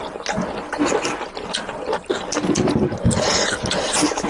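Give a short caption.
Close-miked chewing and wet mouth noises with many sharp, irregular clicks as a person eats spicy chicken curry and rice.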